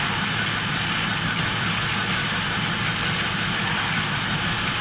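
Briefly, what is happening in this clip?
HO scale model trains running on the layout: a steady hum with the rolling rattle of wheels on the track.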